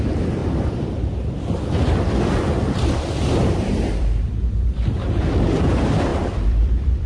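Small sea waves breaking and washing up a sandy beach, the hiss of the wash swelling and fading every second or two. Wind rumbles on the microphone underneath, stronger near the end.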